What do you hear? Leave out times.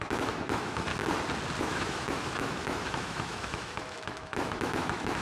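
Consumer multi-shot firework battery going off in rapid succession: shots launching from the ground and bursting overhead, with a dense, continuous run of pops and crackles.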